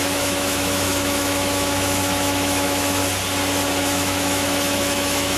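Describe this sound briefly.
Steady rushing hiss over a low, even motor hum: a Jet aerator running and injecting air into wastewater.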